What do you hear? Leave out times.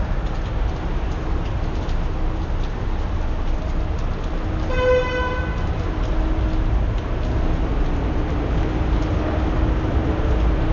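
City traffic on a wet street.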